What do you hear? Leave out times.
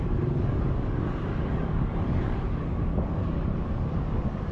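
KTM motorcycle engine running under way through town traffic, its note rising and falling with the throttle, under a steady rush of wind on the bike-mounted camera.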